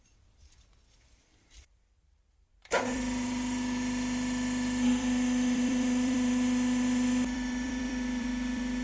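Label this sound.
hydraulic press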